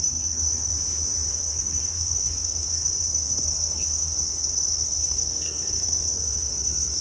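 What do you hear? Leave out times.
Steady, high-pitched chorus of insects, one continuous unbroken drone, over a low rumble.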